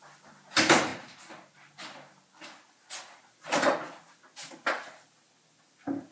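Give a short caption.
Several separate knocks and handling clatters.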